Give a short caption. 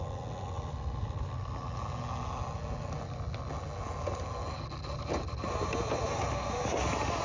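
1/10-scale RC rock crawler climbing a rock face: tyres and chassis scraping and clicking against the rock over a steady low rumble.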